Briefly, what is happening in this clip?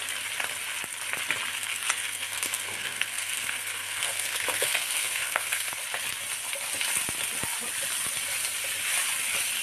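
Chicken wings sizzling steadily as they fry in a non-stick wok, with occasional scrapes and knocks of a wooden spatula stirring them.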